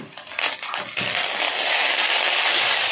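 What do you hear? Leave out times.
Fried rice being stirred and tossed with a spatula in an enamel pot: a dense, grainy scraping rustle of rice with scattered clicks of the utensil against the pot.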